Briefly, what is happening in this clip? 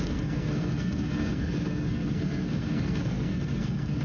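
Boeing 737-800's CFM56 jet engines heard from inside the cabin, spooling up to takeoff thrust.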